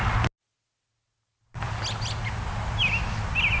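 Small birds chirping several times, each call a short upward sweep, over a steady low rumble. Near the start the sound cuts out to dead silence for about a second.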